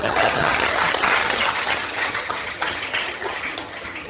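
Applause: many hands clapping together, gradually dying away over the few seconds.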